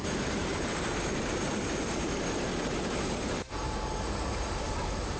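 Helicopter engine and rotor noise: a loud, steady rush with a low hum, broken by a brief drop about two-thirds of the way through.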